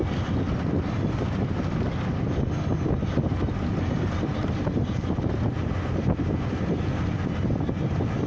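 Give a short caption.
Steady drone of a moving bus heard from inside: engine, tyre and wind noise blended into one even rumble, with no clear changes.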